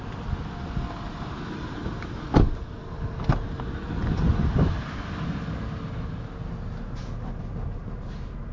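Handling of the 2017 Toyota 4Runner's doors: a solid knock like a door shutting about two and a half seconds in, then lighter latch clicks and a further knock a couple of seconds later, over steady outdoor background noise.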